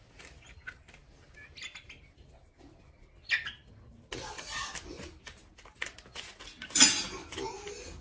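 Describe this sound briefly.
Young chickens chirping and clucking while they feed.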